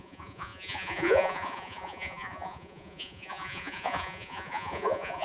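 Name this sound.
bath water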